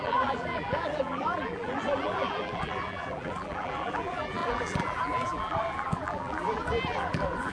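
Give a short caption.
Many voices calling and shouting over one another, players and spectators at a youth soccer game, with no single clear words. A few of the calls are drawn out and held.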